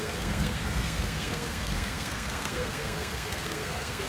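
Steady rain, an even hiss with no thunderclap, and faint voices in the background.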